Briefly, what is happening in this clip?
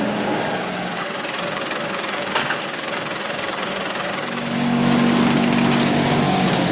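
Diesel tractor engines running at idle.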